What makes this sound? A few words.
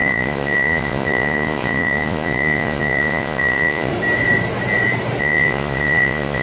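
door warning beeper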